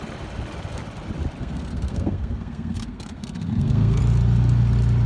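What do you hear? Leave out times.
Wind buffeting the microphone.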